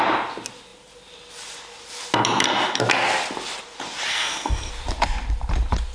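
A single sharp mallet blow on a Trend corner chisel, driving it into the corner of a pine frame. About two seconds in comes a burst of clicks and scraping as the chisel is worked free of the wood, and a low rumble near the end.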